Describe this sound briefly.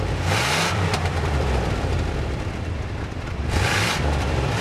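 A 1991 Chevrolet Caprice Classic's 305 cubic inch (5.0 L) throttle-body-injected V8 heard through its single exhaust, idling and revved up and let fall back several times in quick blips.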